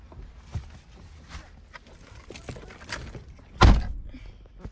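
Knocks and rustling of someone shifting about in a car seat with a handheld phone, then one heavy thump about four seconds in.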